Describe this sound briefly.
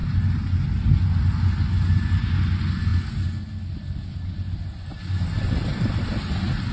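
Diesel engines of a sugarcane harvester and the tractor pulling the cane wagon running steadily under load, with a deep steady hum.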